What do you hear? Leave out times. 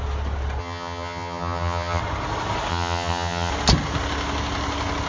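Fire engine's diesel engine idling with a steady low hum.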